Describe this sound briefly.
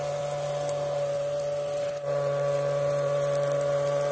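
Small DC motor of a homemade bottle-and-cardboard vacuum cleaner running steadily: a constant whine over a low hum.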